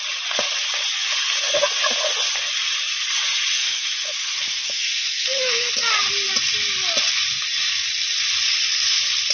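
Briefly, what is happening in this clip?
Hilsa fish head sizzling steadily as it fries in hot oil in a kadai, with a metal spatula scraping and knocking against the pan as it breaks the head apart.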